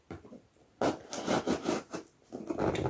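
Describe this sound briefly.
A product box being handled and opened: a few light clicks.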